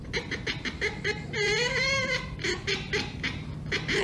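Domestic cat vocalizing: a run of short, pitched calls, one longer wavering call in the middle, and another call near the end.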